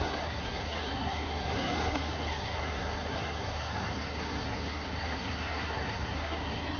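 An engine idling steadily: a constant low hum under an even hiss, starting abruptly a moment in.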